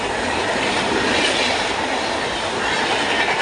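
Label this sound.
passenger train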